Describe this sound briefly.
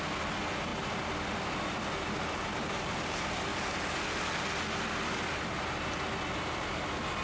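Steady highway traffic noise, with a heavy engine idling close by in a low, steady hum.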